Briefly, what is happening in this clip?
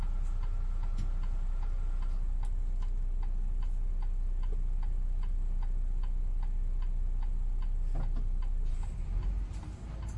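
City bus engine idling with a steady low rumble while the bus waits at a red light.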